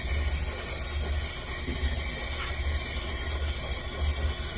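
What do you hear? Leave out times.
Brazing torch flame burning steadily on a copper evaporator joint, a low flickering rumble with a hiss over it as the tubing is heated to brazing temperature.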